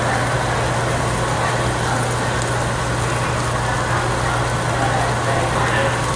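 Steady hum and hiss of a tabletop barbecue grill and its overhead ventilation hood, with meat cooking on the grill.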